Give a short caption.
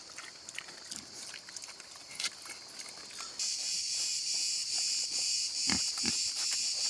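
Young wild boars chewing and snuffling at food scraps on concrete.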